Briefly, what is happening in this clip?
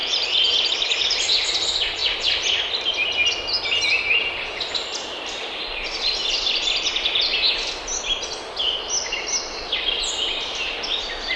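Many songbirds singing and chirping at once, a dense chorus that goes on without a break.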